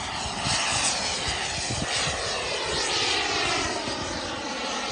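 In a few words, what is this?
model jet turbine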